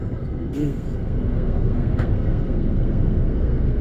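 City bus heard from inside the cabin: a steady low rumble of engine and road noise. A short hiss comes about a second in and a click a little after two seconds, and the rumble grows slightly louder after that.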